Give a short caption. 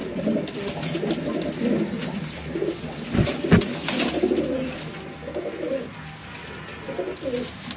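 Domestic pigeons cooing over and over in a small loft cage, low rolling coos from several birds overlapping.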